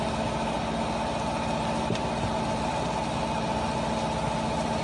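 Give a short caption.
Hydraulic power unit of a vertical household baler, with electric motor and pump, running with a steady hum while the ram presses the load.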